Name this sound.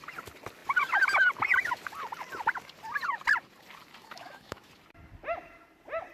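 fowl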